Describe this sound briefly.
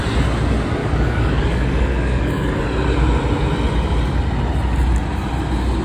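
Roadside traffic noise: a steady low rumble.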